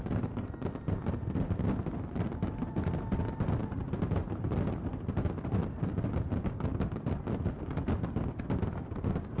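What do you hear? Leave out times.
Starmine fireworks: a rapid-fire barrage of aerial shells bursting in a dense, continuous string of loud bangs.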